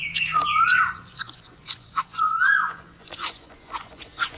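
Crisp fried fish crunching and clicking as it is pulled apart and eaten by hand. A bird calls a short rising-then-falling note twice over it.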